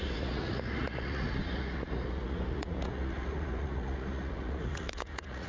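Construction-site ambience: wind buffeting the microphone over a steady low rumble of heavy machinery, with a few sharp knocks in the second half.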